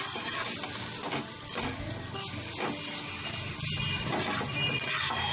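Metal spatula stirring and scraping chopped onion, carrot and capsicum frying in oil in a frying pan, with a steady sizzle and irregular scraping strokes.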